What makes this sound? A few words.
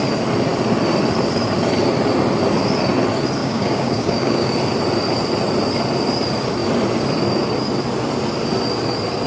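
blowtorch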